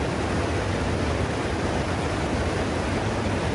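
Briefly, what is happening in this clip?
Loud, steady rush of running water, unchanging throughout.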